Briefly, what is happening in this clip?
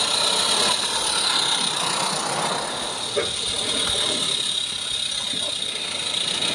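Voices of people talking in the background over the running of a small live-steam garden railway locomotive on 32 mm gauge track.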